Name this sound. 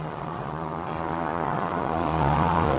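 car passing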